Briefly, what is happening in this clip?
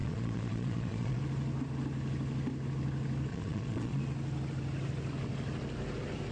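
An engine running steadily at idle, an even low hum throughout.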